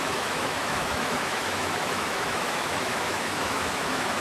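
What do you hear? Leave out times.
Mountain valley stream rushing steadily.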